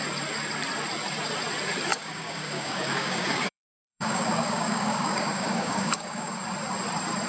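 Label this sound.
ambient noise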